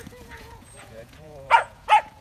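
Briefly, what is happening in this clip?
Young herding dog barking repeatedly while working sheep: short, sharp barks in irregular runs of a few at a time.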